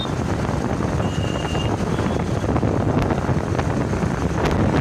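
Wind buffeting the microphone on a moving two-wheeler, over a steady low road and engine rumble.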